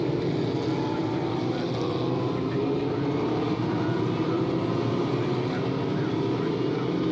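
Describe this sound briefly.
A pack of historic Formula Ford racing cars, each with a 1600 cc Ford Kent four-cylinder engine, accelerating through a corner together: several engine notes overlapping and rising in pitch at once, loud and continuous as the field passes.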